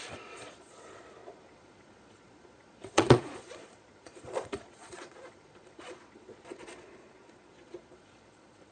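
Handling of a cardboard game board: one sharp rustling knock about three seconds in, then a few softer short rustles over faint room tone.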